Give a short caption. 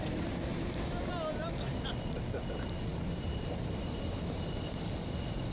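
Open-air basketball court sound: a steady low rumble underneath, with scattered sharp knocks of a basketball bouncing on the court and hitting the hoop.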